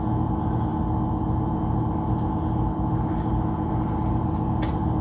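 A steady hum with several fixed tones, with a few faint ticks scattered through it.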